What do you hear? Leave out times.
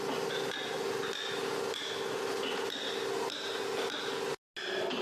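A mallet striking a chisel driven into a wooden log.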